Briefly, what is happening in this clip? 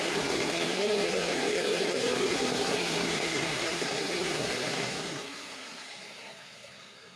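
A motor running with a steady hum of several tones.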